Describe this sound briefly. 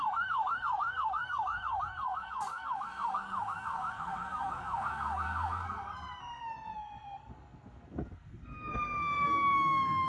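Emergency vehicle sirens. A wail rises and falls, rises again.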